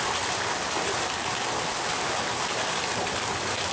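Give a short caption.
Pond fountain jet spraying, its water falling back and splashing onto the pond surface in a steady, even rush like rain.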